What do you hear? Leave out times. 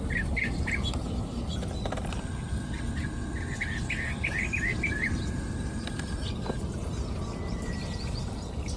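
Wild birds chirping and calling: scattered short chirps.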